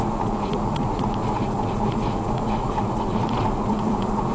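A car driving, heard through a dash-mounted camera: a loud, steady drone of engine and tyres on the road, with a low hum and many small irregular clicks and rattles over it.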